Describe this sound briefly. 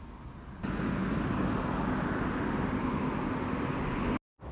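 Road traffic passing close by.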